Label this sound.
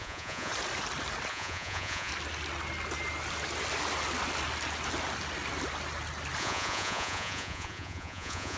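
water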